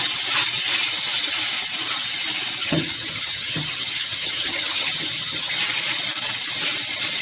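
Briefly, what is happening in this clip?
Tap water running steadily over dried great northern beans in a metal colander as they are rinsed.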